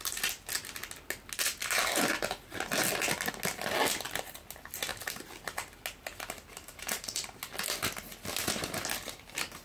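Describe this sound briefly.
Foil-lined trading-card booster pack wrapper being torn open and crinkled in the hands.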